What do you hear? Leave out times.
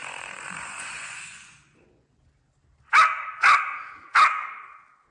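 Recorded dog sounds played by the PiDog robot dog's small on-board speaker.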